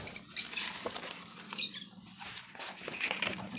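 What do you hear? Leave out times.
Sheets of paper rustling as a notebook is handled.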